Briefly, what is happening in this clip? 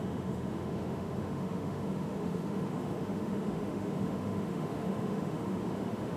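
Cessna light aircraft's engine and propeller droning steadily, heard from inside the cockpit on final approach.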